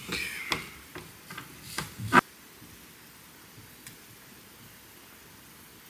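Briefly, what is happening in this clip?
Light clicks, taps and knocks of small metal carburetor parts and a hose being handled as a Honda EM400 generator carburetor is taken apart by hand.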